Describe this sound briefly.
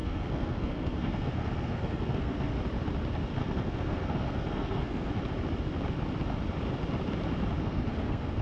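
Helicopter in flight, heard from aboard: a steady, unbroken rumble of rotor and engine with wind noise on the microphone.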